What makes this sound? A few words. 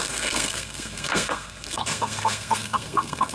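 chicken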